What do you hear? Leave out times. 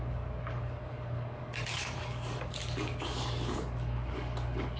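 Close-up eating of shrimp ceviche on crisp corn tostadas: crunching bites, wet chewing and lip smacking.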